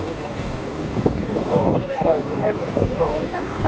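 People talking indistinctly, with wind buffeting the microphone.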